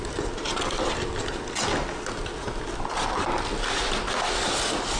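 Cardboard toy box being opened and a wooden toy slid out of it: scattered rustles, scrapes and light knocks, with one sharp knock about two seconds in and a longer stretch of sliding and rustling around the middle.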